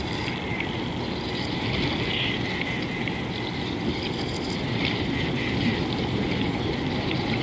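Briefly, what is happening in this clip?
Outdoor watering-hole ambience: a steady chorus of small wildlife chirping and trilling, with some rapid, evenly pulsed trills.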